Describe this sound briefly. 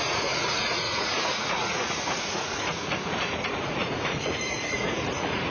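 New Hope & Ivyland #40, a 2-8-0 Consolidation steam locomotive, charging past at close range with loud stack exhaust and steam hiss.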